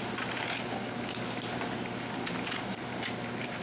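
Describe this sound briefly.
Small kitchen knife peeling the skin off firm, half-ripe mango pieces held in the hand: faint, irregular little scrapes and clicks.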